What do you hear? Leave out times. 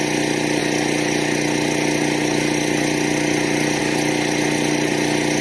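Portable generator started by remote start.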